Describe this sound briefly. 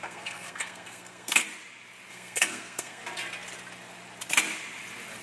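Automatic vertical pouch-packing machine running and cycling through bags.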